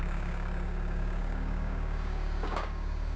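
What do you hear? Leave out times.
A vehicle engine idling steadily.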